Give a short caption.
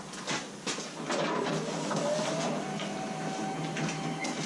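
A few sharp knocks and clicks.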